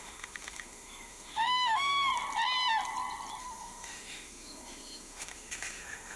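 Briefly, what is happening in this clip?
Common cranes trumpeting.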